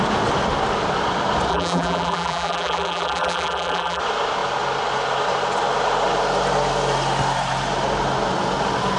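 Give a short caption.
Stationary vehicle's engine idling with street noise, heard from inside the cabin.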